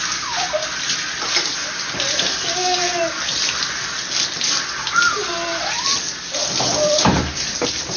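Hand-held spray nozzle on a hose spraying water over a dog in a bathing tub: a steady hiss of spray splashing onto fur and tub. A few short squeaky whine-like tones come through, and there is a thump about six and a half seconds in.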